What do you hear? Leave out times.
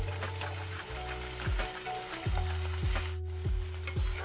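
Canned carrots and peas sizzling in hot oil in a nonstick frying pan, with a plastic spatula scraping and clicking against the pan as they are stirred.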